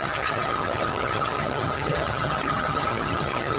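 Shallow river flowing over rocks: a steady rushing of water, with a faint steady high tone and a few light ticks over it.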